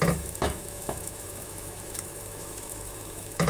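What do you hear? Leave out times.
A plastic ladle scooping thick lentil-and-rice soup from a pot into a porcelain bowl, with short clusters of knocks and scrapes against the pot and bowl rims over a low steady hum.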